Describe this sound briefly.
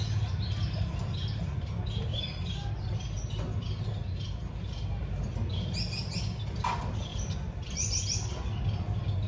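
Small caged finches chirping: many short, high calls and a few quick falling notes scattered throughout, over a steady low hum.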